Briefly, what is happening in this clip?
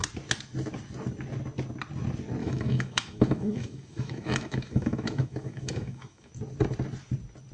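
Origami paper rustling and crinkling as it is folded and creased by hand. The sound is faint.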